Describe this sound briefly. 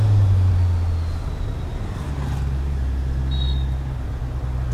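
Kawasaki Z900's inline-four engine running as the bike is ridden slowly.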